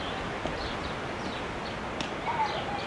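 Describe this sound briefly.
Small birds chirping, many short quick notes over and over, over a steady outdoor rush of wind and leaves.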